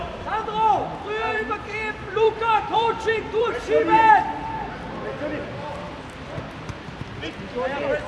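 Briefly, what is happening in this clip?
Footballers shouting and calling to one another on the pitch in several bursts, with occasional thuds of the ball being kicked.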